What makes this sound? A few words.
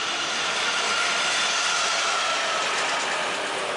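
train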